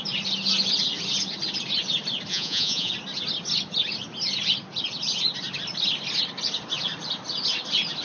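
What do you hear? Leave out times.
A flock of small birds chirping and chattering all at once: a dense, unbroken din of many overlapping short calls.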